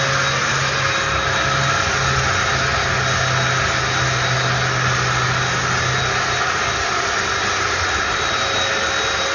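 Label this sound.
paint sprayer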